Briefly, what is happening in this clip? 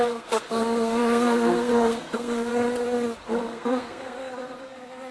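A fly buzzing.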